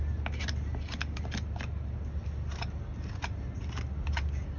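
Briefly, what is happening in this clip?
Farrier's hoof knife paring a horse's hoof sole and frog.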